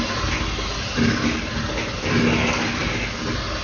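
Handheld electric mixer running, its beaters whisking eggs and sugar in a bowl: a steady whirring hiss that swells a little twice.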